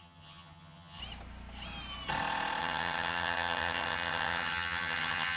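A motor-driven machine running steadily: a faint hum at first, then about one and a half seconds in it comes on loud with a steady, even drone.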